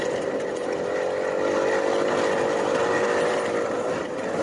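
1997 Kinetic moped's 49 cc two-stroke engine running steadily under way. Its pitch sags slightly and comes back up near the end.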